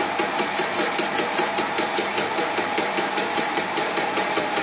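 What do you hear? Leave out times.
Bench lathe taking a facing cut across an eccentric strap spinning in a four-jaw chuck, about 60 thou to come off.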